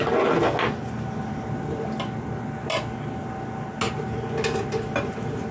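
Metal scissor tongs picked up from a stone countertop with a short clatter, then a handful of sharp single clicks as the tongs knock against the metal pot while holding boiled corn cobs in it as it drains.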